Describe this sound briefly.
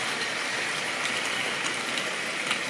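Model railway train running along the track: a diesel shunter model hauling a rake of goods wagons, a steady rolling rattle of small wheels on the rails that swells louder several times as the wagons pass close by.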